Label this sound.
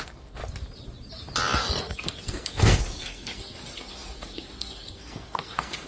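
chicks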